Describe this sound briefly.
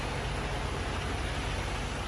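Diesel semi-truck engine idling close by, a steady low rumble.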